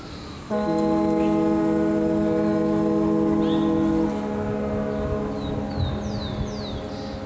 Cerro Carcel, Valparaíso - Ship horns in the harbor of Valparaiso
Horns from various boats at the same time (probably for some event, an important boat leaving or arriving) recorded from Cerro Carcel (in front of the Ex Carcel) in Valparaiso, Chile. Sounds from the city in background.
Recorded in December 2018 by a Binaural Microphone Smart Ambeo Headset (Sennheiser) on an iPhone.
Date: 181207 at 17h20
GPS: -33.045410 -71.627216
7 December 2018, 17:20